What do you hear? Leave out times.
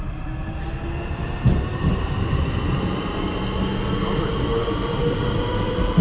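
Electric multiple-unit train accelerating.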